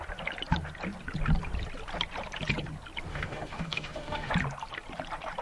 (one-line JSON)
{"title": "under binkchorstbrugge, Den haag", "date": "2011-12-15 16:00:00", "description": "hydrophones under water, nikolaj Kynde", "latitude": "52.06", "longitude": "4.34", "altitude": "2", "timezone": "Europe/Amsterdam"}